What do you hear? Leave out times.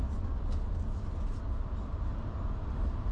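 Mercedes-Benz Travego coach cruising on the motorway, heard inside the cabin: a steady deep rumble of engine and tyre noise, with faint scattered clicks and rattles.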